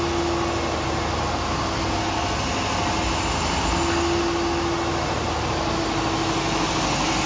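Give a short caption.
Engine of a 450 kW biogas-fuelled generator set running steadily: a loud, even machine noise with a constant hum.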